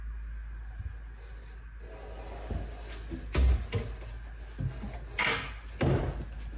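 Kitchen cabinet doors being opened and closed: a sharp knock about three and a half seconds in, then two more near the end, the last the loudest, with a few lighter clicks between them.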